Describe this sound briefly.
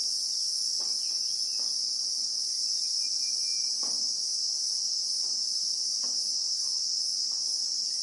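A chorus of cicadas.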